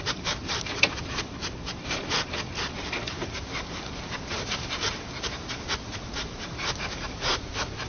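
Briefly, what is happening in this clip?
A raccoon scrabbling at a wire-mesh bird feeder: a dense, uneven run of small clicks and scratches of claws on wire.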